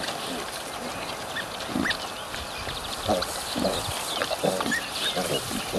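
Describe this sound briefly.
A sow and her two-week-old piglets at the teats: frequent short, irregular low grunts and scattered brief high squeaks.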